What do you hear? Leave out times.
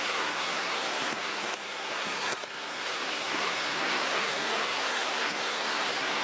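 Rushing floodwater, a loud steady roar of churning whitewater.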